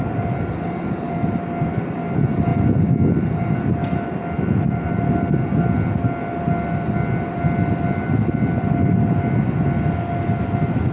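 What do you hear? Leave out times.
Shizuoka Railway A3000-series electric train standing at the platform, its onboard electrical equipment giving a steady high whine over a low, uneven rumble.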